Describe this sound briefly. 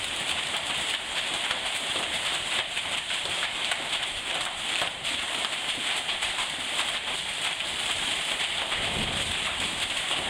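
Hailstorm: hailstones pelting down heavily, a dense, steady clatter of countless small impacts that keeps up without a break.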